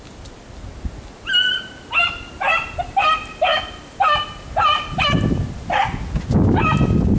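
A lone beagle baying on a rabbit's trail: short, pitched hound barks repeated about twice a second, starting about one and a half seconds in. A low rumbling noise grows underneath in the second half.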